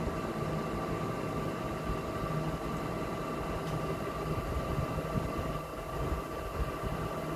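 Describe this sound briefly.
NJ Transit Bombardier bilevel commuter train pulling away.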